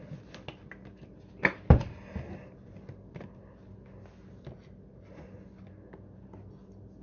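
Handling noise: light clicks and taps as a plate is moved about close to the microphone, with two sharper knocks about one and a half seconds in, over a faint steady low hum.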